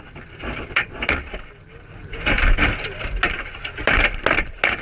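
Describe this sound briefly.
Crab net being hauled and handled at the water's surface.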